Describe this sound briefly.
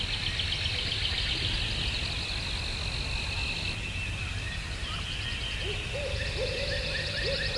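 Night insects calling in the forest.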